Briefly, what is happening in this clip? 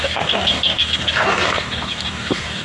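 Water splashing as someone wades and handles a woven wicker fish trap in shallow water.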